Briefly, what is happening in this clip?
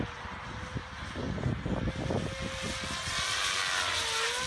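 SAB Goblin 700 electric RC helicopter with a Scorpion brushless motor flying overhead.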